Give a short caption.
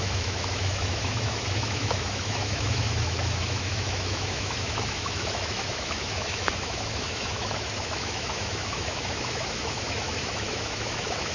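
Steady rush of water flowing in a small stream.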